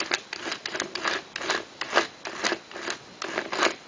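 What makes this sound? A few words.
plastic toy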